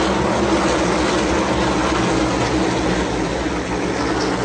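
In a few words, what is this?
race cars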